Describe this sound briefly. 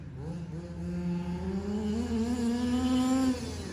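Small two-stroke gasoline engine of a 1/5-scale FG monster truck revving up and down as the truck drives.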